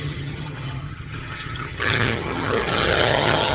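Motocross bike engine revving up and down as it is ridden around the track, loudest right at the start and with the pitch rising and falling repeatedly in the second half.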